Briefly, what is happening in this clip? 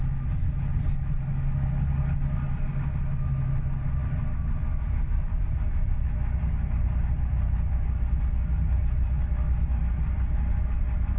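Volvo B9TL double-decker bus in motion, heard from the upper deck: its diesel engine and drivetrain give a loud, steady low drone.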